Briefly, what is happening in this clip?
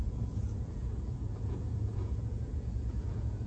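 Steady low rumble heard inside a stopped car's cabin, with a few faint ticks.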